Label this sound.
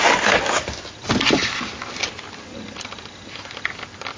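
plastic packaging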